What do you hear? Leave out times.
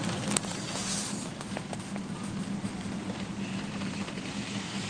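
Rain pattering as a steady hiss scattered with small drop ticks, over a steady low hum.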